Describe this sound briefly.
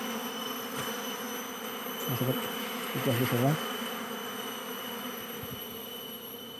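A swarm of Asian honeybees (Apis cerana) buzzing steadily around comb cut from their nest, the colony stirred up and scattering after being smoked.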